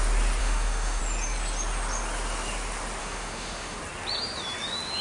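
Outdoor street ambience: a steady noise with a low rumble that fades gradually, with birds chirping faintly, more clearly near the end.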